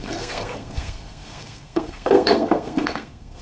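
A bag's zipper being pulled open and the bag handled: a click about two seconds in, then about a second of rasping and rustling.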